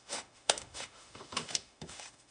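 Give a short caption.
Hands kneading, squeezing and stretching slime, making irregular sticky clicks and pops.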